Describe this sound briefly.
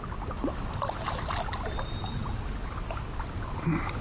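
Small irregular splashes and drips in shallow water as a hooked rainbow trout is handled and released by hand at the stream's edge.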